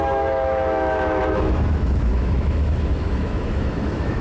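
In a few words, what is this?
train horn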